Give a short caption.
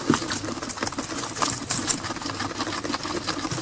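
Guinea pigs chewing pieces of cucumber and shuffling through wood-shavings bedding: a steady run of small crunching and rustling clicks.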